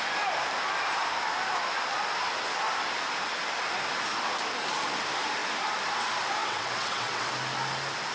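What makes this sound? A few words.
ambient noise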